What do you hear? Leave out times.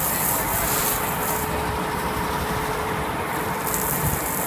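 Garden hose spray hissing as water is sprayed over a car, over a steady low rumble.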